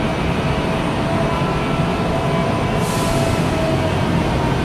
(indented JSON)
{
  "title": "Belfast, Belfast, Reino Unido - Soundwalk in a machine room",
  "date": "2013-11-20 14:47:00",
  "description": "An operating and yet quite human-emptied stokehold functioning in the basements of the engineering building at Queen's University",
  "latitude": "54.58",
  "longitude": "-5.94",
  "altitude": "23",
  "timezone": "Europe/London"
}